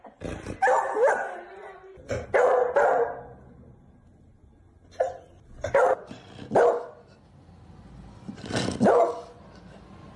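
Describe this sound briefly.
Beagle barking: loud barks in irregular groups, some drawn out with a rising pitch, with short pauses between the groups.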